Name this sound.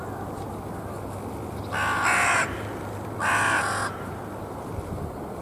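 crow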